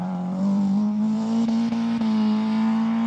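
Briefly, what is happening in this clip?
Rally cars on a gravel stage, engines revving hard and climbing in pitch. The note drops at each gear change, several times over, as the cars pass and pull away.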